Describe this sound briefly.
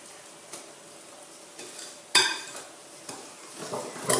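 Wire whisk beating batter in a glass bowl, its metal wires clicking and scraping against the glass. There are two spells of brisk whisking with a quieter pause and a single knock between them.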